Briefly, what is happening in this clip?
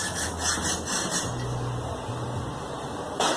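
Small metal parts and hand tools handled at a steel bench vise.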